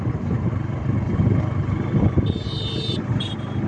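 Wind buffeting the microphone of a moving motorcycle, with the engine running underneath. About two and a half seconds in, a horn sounds twice: a longer honk, then a short one.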